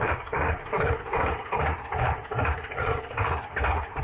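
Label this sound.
engine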